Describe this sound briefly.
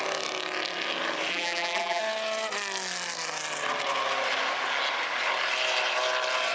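Historic 1950s sports racing cars' engines passing at speed on a circuit. Engine notes climb as the cars accelerate.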